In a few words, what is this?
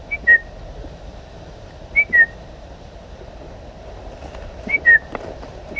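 whistle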